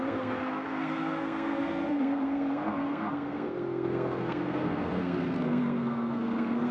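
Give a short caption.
Several GT and prototype race cars driving at speed, their engine notes rising and falling as they accelerate, shift and pass one after another.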